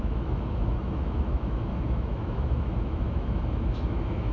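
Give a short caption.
An 800-series Shinkansen train running, heard from inside the passenger cabin: a steady deep rumble.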